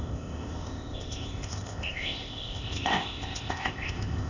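Metal bangles on the hands rolling a dough log clinking lightly a few times, mostly about three to four seconds in, over a faint high steady chirping in the background.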